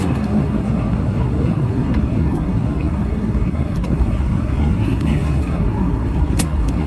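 Diesel truck engine running steadily while under way, heard from inside the cab.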